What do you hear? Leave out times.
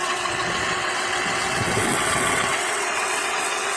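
Children's electric mini dirt bike's motor running with a steady whine over a hiss, holding one pitch throughout.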